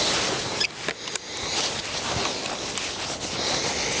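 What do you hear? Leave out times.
Rustling of a padded jacket and handling noise as a rifle is lifted onto a tripod and settled.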